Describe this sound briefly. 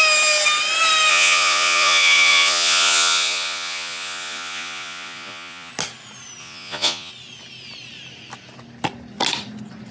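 Electric wood router running at high speed and cutting grooves in a pine board, its steady whine sagging in pitch several times as the bit bites into the wood.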